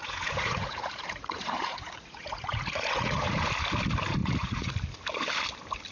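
Hands sloshing and splashing through shallow muddy water and mud while groping for fish, heavier in the middle.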